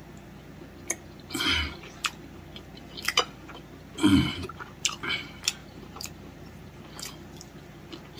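A person chewing a mouthful of steak, with soft clicks and smacks now and then and a few louder ones about one and a half, three and four seconds in.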